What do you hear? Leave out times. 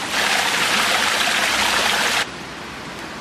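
A river running over rocks, a steady rush of water.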